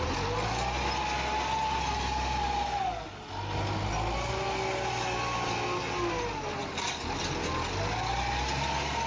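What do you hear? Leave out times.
Farm tractor's engine revving up and down in long cycles.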